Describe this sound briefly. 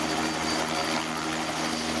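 Mil Mi-8-family twin-turbine transport helicopter flying past.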